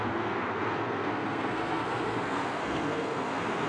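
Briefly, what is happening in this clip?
A field of dirt late model race cars running at speed, their V8 engines overlapping in a loud, steady drone.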